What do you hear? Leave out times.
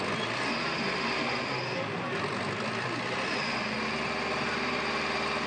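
LKT 81 forestry skidder's diesel engine running steadily under load in deep mud.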